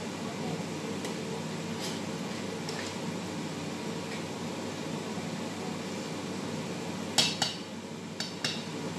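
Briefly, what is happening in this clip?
A few sharp clinks of a metal cooking utensil against a large aluminium pot while stirring.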